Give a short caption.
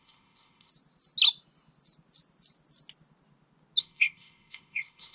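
Songbird nestling begging at the nest.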